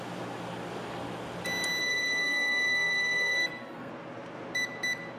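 Sharp R-307KW Carousel microwave oven humming as it runs, then shutting off about one and a half seconds in with a long two-second beep, followed a second later by two short beeps: the end of a heating cycle, the oven working normally again after its bad high-voltage capacitor was replaced.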